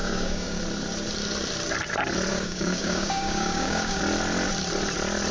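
Enduro dirt bike engine running while riding, with a brief dip in its note about two seconds in.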